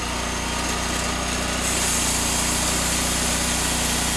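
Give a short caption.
TimberKing 1600 portable band sawmill running steadily as its blade cuts through a pine log, an engine hum under the hiss of the saw.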